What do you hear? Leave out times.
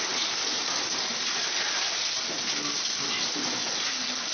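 Steak sizzling in a hot pan: a steady frying hiss, with occasional sharp clicks.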